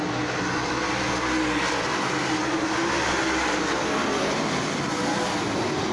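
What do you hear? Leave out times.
A field of dirt-track modified race cars racing, their engines at full throttle blending into a loud, steady drone, with the pitch rising and falling as cars pass.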